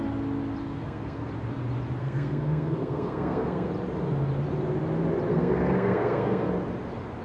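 Street traffic, with a vehicle engine passing. It swells to its loudest about five and a half seconds in and then fades.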